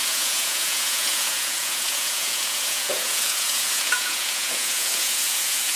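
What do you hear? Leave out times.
Marbled Hanwoo beef slices sizzling steadily on a hot grill pan, with occasional faint clicks of tongs against the pan.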